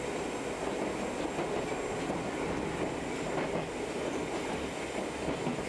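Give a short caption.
Ichibata Electric Railway 2100-series electric train heard from inside the car while running: a steady rumble of wheels on rails and running gear.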